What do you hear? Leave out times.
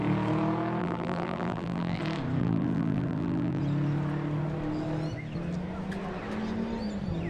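Rally car engine out of sight, revving hard and climbing through the gears with several drops in pitch at the changes as it approaches.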